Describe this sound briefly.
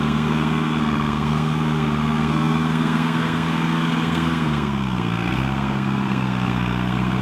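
Massey-Harris Pony 820 tractor engine running steadily while pulling a one-furrow plough through stubble.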